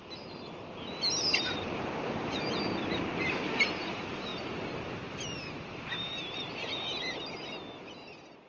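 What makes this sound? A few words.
surf and birds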